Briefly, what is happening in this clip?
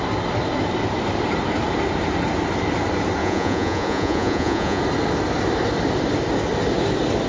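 Indian Railways passenger train moving along the platform, a steady rumble of wheels on rail.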